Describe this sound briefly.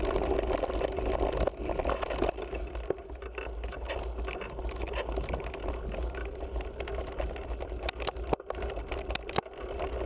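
Wind rumbling on an action camera's microphone while a mountain bike rolls over a sandy dirt track, with the tyres and bike rattling over the rough ground.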